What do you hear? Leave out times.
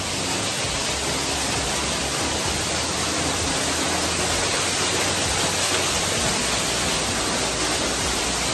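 Steady rushing of a waterfall, an even, unbroken hiss of falling water.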